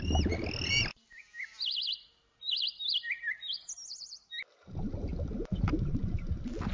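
Small birds chirping in quick, high, zigzag trills for about four seconds. Before and after them is a loud, churning water rumble like bubbling, which stops under the chirps and returns about four and a half seconds in.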